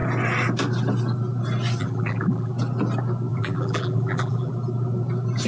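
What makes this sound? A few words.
cotton swab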